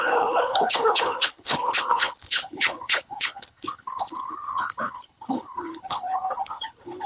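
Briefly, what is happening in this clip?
Flock of free-range chickens clucking.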